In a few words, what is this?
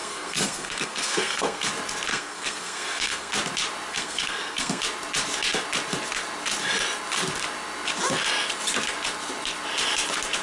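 finger painting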